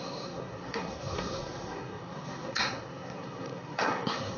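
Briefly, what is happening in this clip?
Steel chisel prying at the tight joint of a turned maple box lid: faint scraping with a handful of sharp clicks as the lid is worked loose.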